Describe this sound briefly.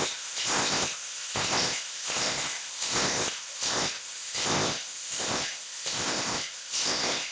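Angle grinder cutting a round hole through a ceramic tile.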